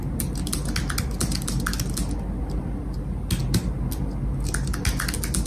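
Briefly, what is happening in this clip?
Keys of an external computer keyboard being typed in quick runs of keystrokes, with short pauses between phrases.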